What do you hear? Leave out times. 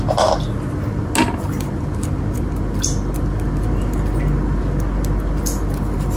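Small plastic toy pieces and accessories being handled, with light clicks and scraping.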